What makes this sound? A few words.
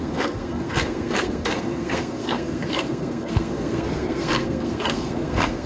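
hand handling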